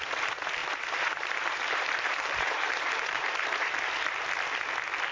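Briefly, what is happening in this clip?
An audience applauding, many hands clapping at once.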